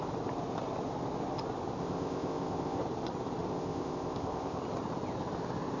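Steady low rumbling noise, with a faint click about two and a half seconds in.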